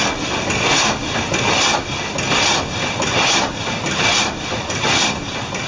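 The 1796 water-powered up-and-down frame saw cutting pine at its lowest speed: a rasping cut on each stroke, a little under one a second, in a steady rhythm.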